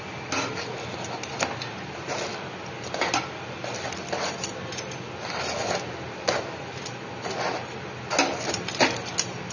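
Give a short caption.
Light scrapes and clicks of a flat steel spatula against the gas burner grate and the roti as a spinach roti is turned and puffed directly over the flame.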